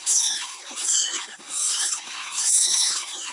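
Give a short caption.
Ferret kits squeaking again and again as they are picked up and handled.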